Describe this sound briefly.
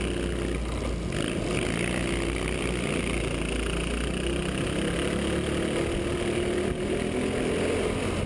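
Race kart Honda GX160 four-stroke engines running at speed on a circuit, heard onboard as a loud steady drone.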